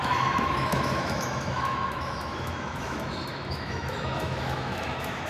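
Basketball bouncing on a gym floor in irregular hits during play, over a steady background of voices in the gym.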